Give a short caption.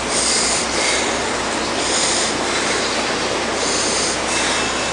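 Subway station platform ambience: a steady rumble and hiss.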